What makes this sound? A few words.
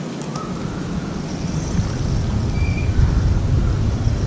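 wind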